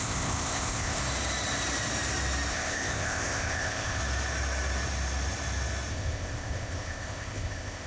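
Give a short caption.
BAe 146-200's four Lycoming ALF502 turbofan engines running loudly as the jet taxis past and turns away.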